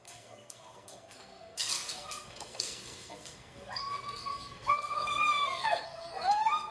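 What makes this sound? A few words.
dog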